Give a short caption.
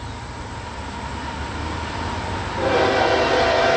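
Freight diesel locomotive horn blowing a series of multi-note blasts for a road crossing as the train approaches.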